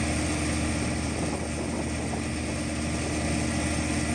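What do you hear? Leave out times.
Bruce SGV-400 vibratory pile hammer and its hydraulic power pack running steadily as the hammer vibrates a steel sheet pile into the ground: a loud, constant mechanical hum.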